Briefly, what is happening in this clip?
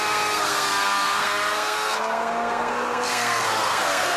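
Porter-Cable benchtop jointer running as boards are fed across its cutterhead: a steady motor whine whose pitch sags under load and recovers.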